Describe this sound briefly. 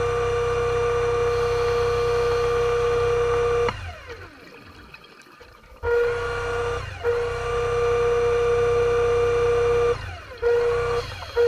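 Electric motor of an underwater scooter (diver propulsion vehicle) running with a steady whine.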